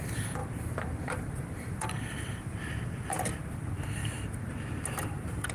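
Scattered light clicks and knocks, about eight at irregular intervals, as a hand handles the plastic thermostat housing and its electrical connector in the engine bay, over a steady low rumble.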